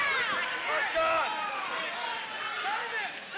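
Spectators and cornermen shouting over one another, several loud yells rising and falling in pitch, with a single dull thump about half a second in.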